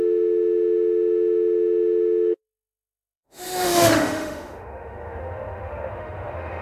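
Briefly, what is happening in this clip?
Telephone dial tone.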